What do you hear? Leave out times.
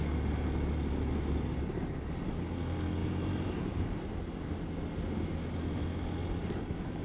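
Hero XPulse 200 4V motorcycle's single-cylinder engine running steadily while the bike is ridden along.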